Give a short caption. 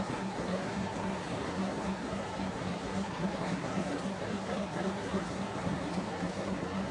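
A boat engine running steadily, with an even, rapid throb that never changes speed.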